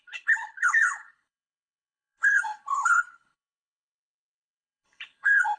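Black-naped oriole singing: three short whistled phrases, each a few notes that drop and then rise, about two and a half seconds apart.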